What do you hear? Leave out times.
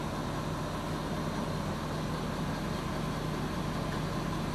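Steady machine hum with a constant low tone and a fainter higher tone, unchanging throughout.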